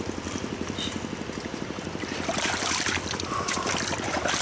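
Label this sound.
water splashing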